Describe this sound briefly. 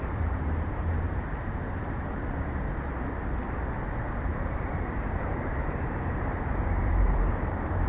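Steady rumbling noise on a small cat-collar camera's microphone, uneven in the low end, with a faint high steady whine from the camera.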